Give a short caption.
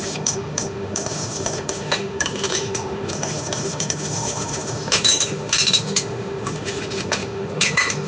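Cutlery and dishes clinking, with spoons and utensils knocking against bowls.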